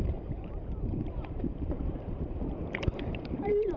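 Choppy seawater sloshing and lapping right at the microphone, with wind buffeting it: a steady, rough rush with most of its weight low down.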